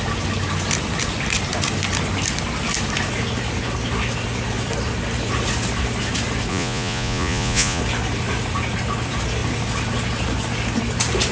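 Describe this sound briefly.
Red king crab pieces sizzling on a hot wire grill, with scattered clicks and knocks from tongs and kitchen scissors working the shell and grill.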